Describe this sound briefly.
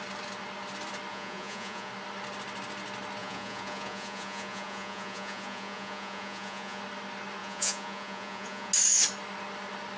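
Steady room hum of a machine or appliance, broken by a few short clicks and taps.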